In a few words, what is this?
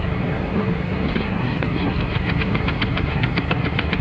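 kākāpō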